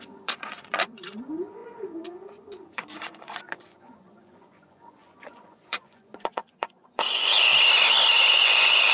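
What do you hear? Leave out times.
Scattered light clicks and knocks of wood and metal as the old cracked wooden handle is pulled apart and off a billhook's rusty tang.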